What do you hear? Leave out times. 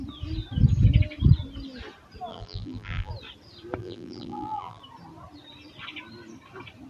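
Birds chirping throughout, with low cooing of a dove.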